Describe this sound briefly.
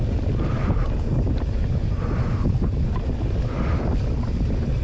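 Wind rushing over the microphone of a mountain bike descending a dirt trail, over a steady rumble of the tyres and frame on rough ground.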